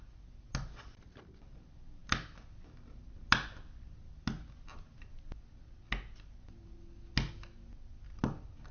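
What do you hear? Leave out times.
A plastic bag of LEGO pieces crinkling while loose bricks clatter onto a wooden table.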